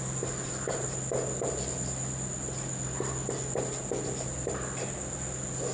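Whiteboard marker writing on a whiteboard: about eight short, irregular taps and strokes of the tip on the board. Under it a steady high-pitched whine and a low hum.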